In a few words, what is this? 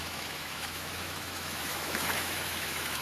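jeep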